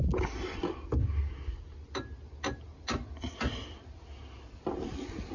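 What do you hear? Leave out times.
A wooden-handled hammer knocking on the rear shock absorber's lower mounting bolt of a 2012 Ford Escape to drive off the stuck shock.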